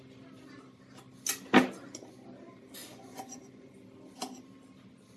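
Light clicks and taps of a steel rule and pencil against a pine beam as lines are marked, with one louder knock about one and a half seconds in, over a steady low hum.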